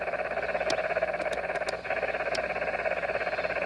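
Steady hiss of the MFJ Matchmaker's noise signal heard through a Yaesu FT-857D receiver in USB, with brief dips in level about a tenth of a second in and about two seconds in, and a few faint ticks. The noise sits near S9, the sign that the magnetic loop's capacitor is tuned close to resonance.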